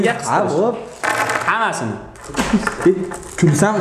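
Speech only: men's voices talking and calling out.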